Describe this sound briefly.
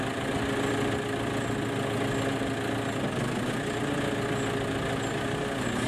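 Scattered metal knocks and clicks.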